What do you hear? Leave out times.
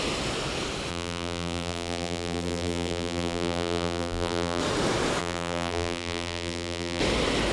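Ocean surf breaking and washing up the beach in a steady rush that grows slightly louder.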